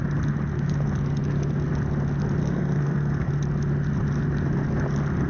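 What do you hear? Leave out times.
Ducati Monster S2R's air-cooled L-twin engine running at a steady highway cruise, its low note held constant, under a hiss of wind and wet-road spray.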